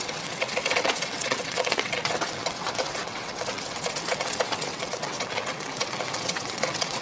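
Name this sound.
ice dispenser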